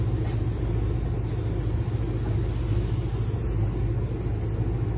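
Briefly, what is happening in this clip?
A steady low hum, with faint soft rubbing of an alcohol-wetted rag wiped along the old finish of a piano case rim, working the alcohol in to melt scratches back into the finish.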